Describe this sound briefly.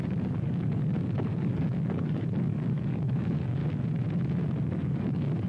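Space Shuttle rocket engines at liftoff: a loud, steady, deep rumble with a hiss above it.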